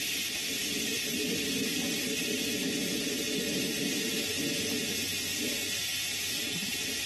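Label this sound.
steam engine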